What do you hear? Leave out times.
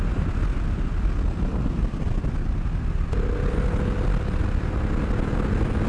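Triumph Rocket 3's 2,500 cc three-cylinder engine running steadily at highway speed under a heavy rush of wind and road noise, with a faint engine note that shifts pitch a few times.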